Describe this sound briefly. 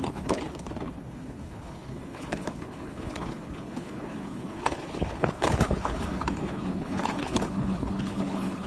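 Ninebot Go-kart Pro electric go-kart driving over pavement: its low motor hum comes and goes over the rolling noise of the wheels, with small knocks and rattles from bumps.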